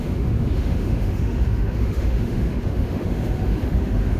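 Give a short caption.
Steady road and wind noise inside a moving car, a low rumbling hiss with no breaks.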